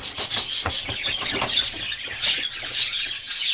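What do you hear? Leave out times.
Small birds chirping and chattering without a break.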